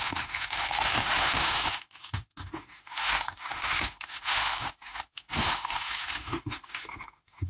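Crumpled packing paper rustling and crinkling as hands dig a box out of a cardboard shipping carton. The rustling is continuous and loudest in the first two seconds, then comes in shorter bursts with brief pauses.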